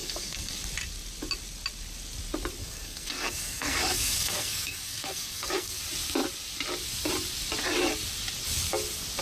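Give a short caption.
Onions and fat frying in a large metal cooking pot.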